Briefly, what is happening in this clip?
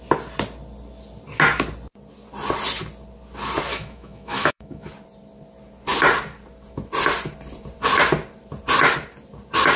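Kitchen knife slicing carrots on a wooden cutting board.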